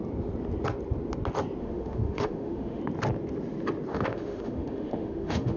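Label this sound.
slime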